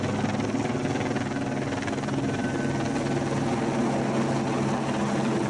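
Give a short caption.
Steady engine drone of a race helicopter overhead, mixed with race escort motorcycles and the passing bunch of road racing bicycles.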